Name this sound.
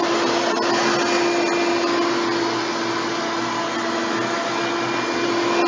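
vacuum cleaner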